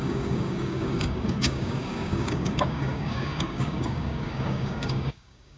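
BYD Tang SUV's electric power-seat motor running as the front seat is moved from its seat-side switch: a steady whirring hum with a few light clicks. It cuts off suddenly about four and a half seconds in.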